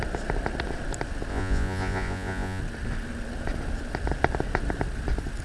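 Small, irregular clicks and taps of needle-nose pliers working a sabiki hook out of a needlefish's mouth, over a steady low rumble.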